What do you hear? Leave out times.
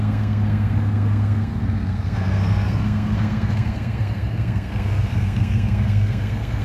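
Diesel tractor engines running as tractors drive across a sandy field, getting louder.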